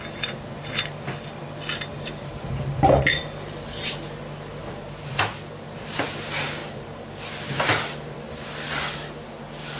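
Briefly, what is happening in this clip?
A block rubbing the bare metal cover of a GEC telephone bell set.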